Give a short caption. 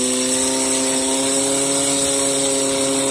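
Portable fire pump engine running flat out, pumping water through the hoses to the targets.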